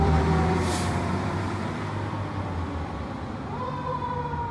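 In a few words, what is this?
siren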